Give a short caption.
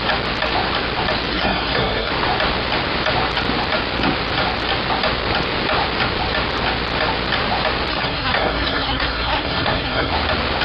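Brass clock movement with a crown-wheel (verge) escapement ticking steadily, with a regular even beat.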